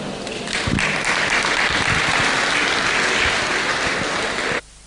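Audience applauding faintly, picking up about half a second in and cut off suddenly near the end.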